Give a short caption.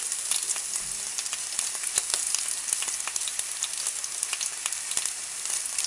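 Dry-aged T-bone steaks sizzling in perforated aluminium grill trays on a grill.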